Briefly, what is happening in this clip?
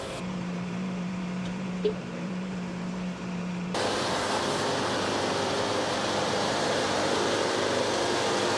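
Wood-Mizer LT70 band sawmill running.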